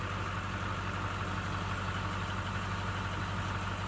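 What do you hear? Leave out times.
2003 Chevrolet Silverado 3500 dump truck's engine idling steadily.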